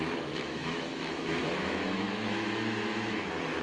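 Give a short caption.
Speedway motorcycles' single-cylinder engines racing at full throttle.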